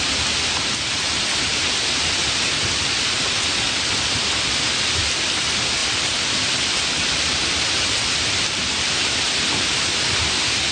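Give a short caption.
A steady, even hiss with no pauses or changes, strongest in the upper-middle range.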